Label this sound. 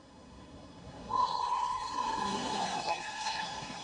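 train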